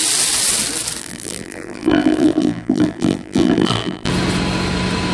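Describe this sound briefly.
Plastic food-prep gloves crinkle and rustle while raw pork ribs are handled and rolled inside a pot.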